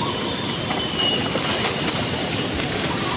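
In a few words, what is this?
outdoor ambience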